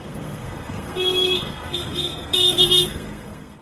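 Car horn honking on the street: a half-second toot, two short toots, then a longer stuttering blast, over background street noise and chatter.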